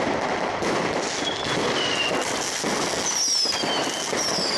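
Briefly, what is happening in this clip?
Fireworks and firecrackers going off densely, one bang and crackle on top of another with no pause.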